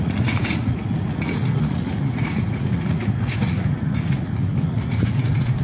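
Road traffic noise with a motor vehicle running nearby, steady throughout, broken by one sharp click about five seconds in.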